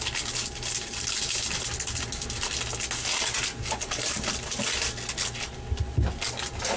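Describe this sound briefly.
Wrapper of a Bowman Draft jumbo trading-card pack crinkling and tearing as it is ripped open by hand, in a dense run of crackles.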